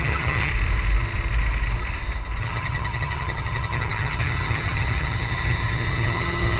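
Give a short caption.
Wind buffeting the camera microphone on a 50cc two-stroke Derbi X-treme motorcycle, over the small engine's note.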